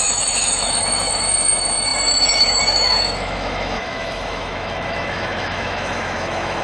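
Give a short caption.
A DB Class 218 diesel locomotive and its regional coaches running past.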